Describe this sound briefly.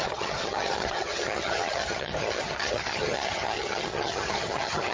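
A large pack of St. Bernard dogs out walking on a paved promenade: frequent irregular clicks and scuffs over a steady outdoor hubbub.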